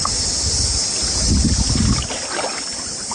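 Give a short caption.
Steady high outdoor hiss.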